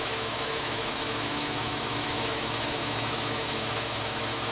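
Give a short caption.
Quadcopter drone's motors and propellers whining steadily, a constant hiss with a few faint tones that drift slightly in pitch.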